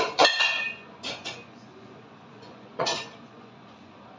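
Kitchen cookware and utensils clattering: a quick run of clinks and knocks in the first second, the loudest with a short metallic ring, then two lighter knocks and one more clink about three seconds in.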